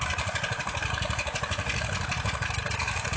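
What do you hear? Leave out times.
Dompeng-type diesel engine on a sand-mining raft running steadily under load, driving the suction pump that draws sand up from the riverbed.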